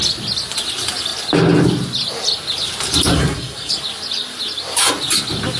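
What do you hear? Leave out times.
Birch logs thrown down from a truck bed thudding and clattering onto the ground and onto each other, about a dozen irregular drops, some coming in quick clusters.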